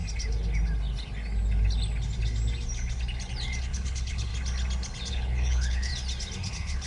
Carrer de les Eres, Masriudoms, Tarragona, Spain - Masriudoms Sant Jaume Birds
Recorded with a pair of DPA 4060s into a Marantz PMD661